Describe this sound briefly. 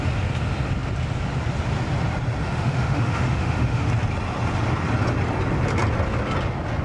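Passenger train running along the line, heard from an open coach window.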